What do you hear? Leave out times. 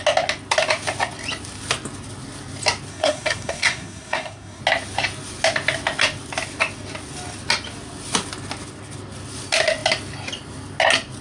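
Irregular clinks, taps and scrapes of a utensil against a stainless steel mixing bowl as ground shrimp paste is scraped out and worked in it.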